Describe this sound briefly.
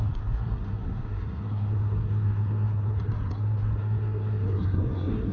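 An engine running steadily nearby.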